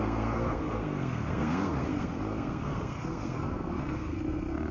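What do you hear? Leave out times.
Dirt bike engine heard from on board while it is ridden around a motocross track, its pitch rising and falling again and again as the throttle is opened and closed.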